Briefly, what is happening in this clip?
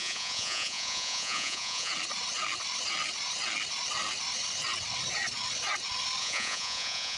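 Electric angle grinder with a cutting disc running at full speed and cutting through thin steel rods, a steady high whine with grinding noise.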